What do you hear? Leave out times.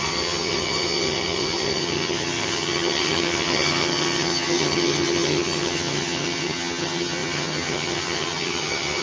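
iRobot Roomba s9 robot vacuum running on its high power setting over thick, high-pile carpet.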